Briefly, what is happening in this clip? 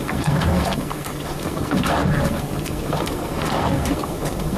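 Water lapping against the hull of a small drifting fishing boat.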